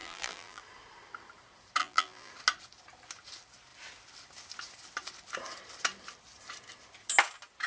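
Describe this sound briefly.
Water hissing steadily through the heating pipes and drain hose as the loop is purged.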